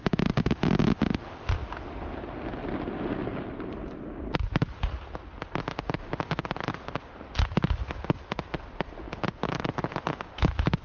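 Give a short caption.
Aerial firework shells bursting in a dense, unbroken barrage.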